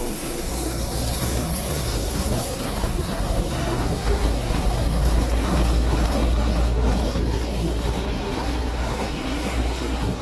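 Loud, steady vehicle rumble with a deep low drone that swells through the middle and eases near the end.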